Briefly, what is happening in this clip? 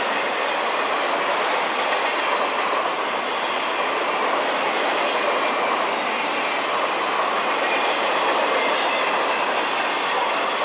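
Florida East Coast Railway freight cars rolling past at steady speed: a continuous rumble and clatter of steel wheels on rail.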